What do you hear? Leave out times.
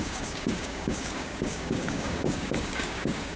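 Marker writing on a whiteboard.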